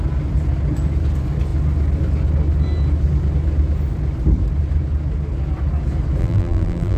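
Scania L94UB bus engine running, heard from inside the cabin as a steady low drone, with one brief knock about four seconds in.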